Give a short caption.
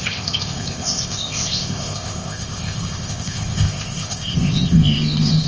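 Young domestic canary chattering in its soft, scratchy ngeriwik twitter: short clusters of quick chirps and trills, coming in bursts with gaps between. A steady low hum runs underneath for most of the time.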